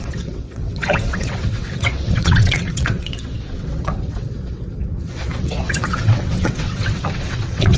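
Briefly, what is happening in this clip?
Water dripping and splashing in a stainless-steel sink as a wet puppy's soapy fur is rubbed by hand: irregular small drips and splashes, a few louder ones.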